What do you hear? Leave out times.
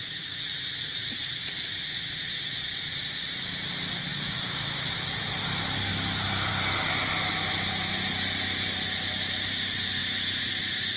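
Steady high-pitched insect drone that grows gradually louder.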